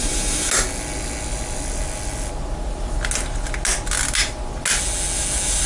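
Leica M2's cloth focal-plane shutter fired at its 1-second speed: sharp mechanical clicks, one about half a second in, then a cluster near the end in which two clicks fall about a second apart as the shutter opens and closes, with a softer click between them. The slow speed runs about right, and the owner judges it fine.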